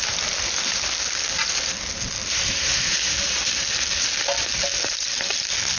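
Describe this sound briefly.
Vegetable pancake batter sizzling steadily in hot oil on a griddle, with scattered light clicks and scrapes of a utensil.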